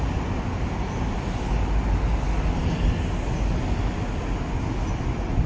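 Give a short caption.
Steady road traffic noise as buses and cars drive past, without any single loud event.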